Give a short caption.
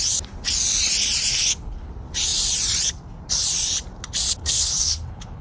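Arton aerosol spray-paint can hissing in short bursts as letter outlines are sprayed.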